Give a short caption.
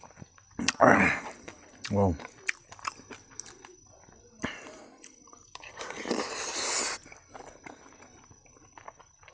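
Close-up chewing and mouth sounds of a person eating rice with dal and fried vegetables from a spoon.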